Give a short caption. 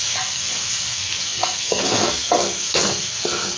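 Minced garlic sizzling in butter and oil in a nonstick frying pan on a low flame, stirred and scraped with a wooden spatula in irregular strokes.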